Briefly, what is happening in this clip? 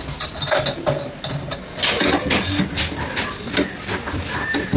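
Metal scissor-arm stand handled and clamped onto a wooden desk: irregular clicks, knocks and rubbing from the arm joints and the clamp against the wood.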